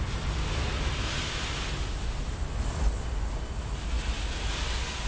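Freight train's last cars, a tank car at the rear, rolling past: a steady rumble of wheels on rail with wind on the microphone. There is a single sharp clack about three seconds in.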